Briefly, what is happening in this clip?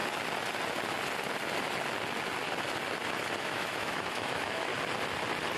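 Steady rain falling on corrugated metal roofs and wet ground.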